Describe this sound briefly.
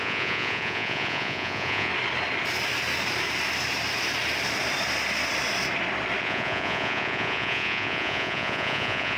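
Tracked rice combine harvester's diesel engine running steadily as the machine drives on its crawler tracks.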